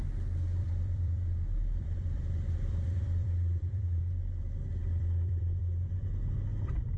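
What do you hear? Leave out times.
A four-wheel-drive vehicle's engine labouring at low speed on a rough off-road track. Its low note holds steady.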